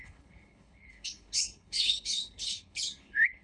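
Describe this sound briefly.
Alexandrine parakeet whistling and chattering.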